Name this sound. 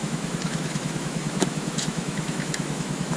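fish splash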